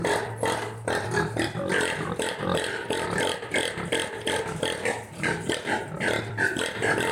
Sound effects > Animals
Swine - Pig; Various Pig Grunts, Close Perspective, Take 2
An LG Stylus 2022 was used to record these pigs.
livestock, boar, swine, oink, grunt, barnyard, snort, pig, barn, farm